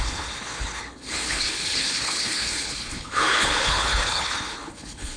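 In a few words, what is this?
breathing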